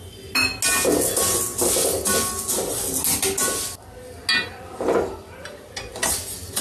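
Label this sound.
spatula stirring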